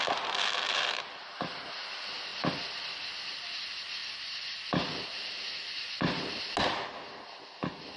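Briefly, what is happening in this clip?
Aerial fireworks.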